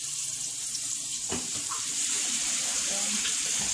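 Skirt steak pinwheels searing in hot butter in a frying pan, a steady sizzle. From about one and a half seconds in, running tap water joins it.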